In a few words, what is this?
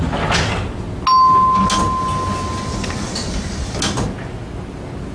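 elevator bell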